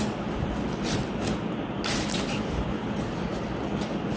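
Plastic milk sachets being handled and set down one by one on a countertop, a few short crinkles and soft taps.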